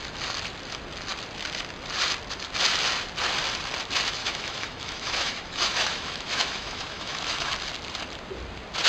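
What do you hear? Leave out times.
Thin plastic carrier bag crinkling and rustling in irregular bursts as a kitten burrows into it and paws at it.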